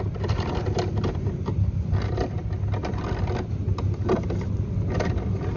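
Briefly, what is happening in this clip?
Hand-cranked rope-making machine's gears clicking and rattling as the crank is turned, twisting strands of twine into rope.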